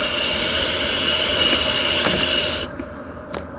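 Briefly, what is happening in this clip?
Box-mod vape firing during a long drag.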